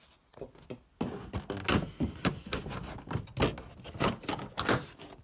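Irregular knocks and clicks from handling the sheet-metal tube caddy, its hinged door and fittings being worked, starting about a second in.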